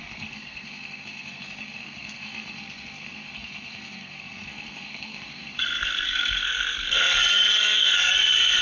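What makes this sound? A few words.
chainsaw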